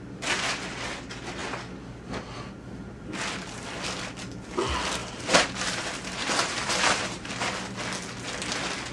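Clear plastic poly bag crinkling and rustling as a pair of twill pants is handled and slid out of it, with two sharper crackles, one just after the start and one about halfway through.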